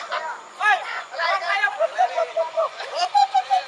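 Several people's voices talking and calling out over one another outdoors, in short overlapping bursts.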